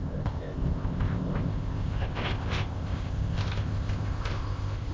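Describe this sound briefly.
Motorcycle engine running steadily as it rides through slow town traffic.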